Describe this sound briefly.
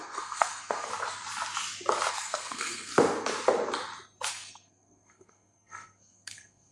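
Food-preparation handling sounds.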